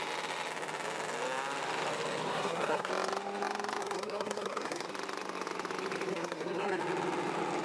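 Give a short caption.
A pack of 270cc microsprints racing, several engines running hard at once, their pitches rising and falling as the cars pass and go through the turns.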